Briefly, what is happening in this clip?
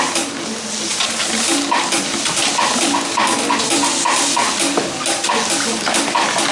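Push brooms swept and knocked on a hard sports-hall floor.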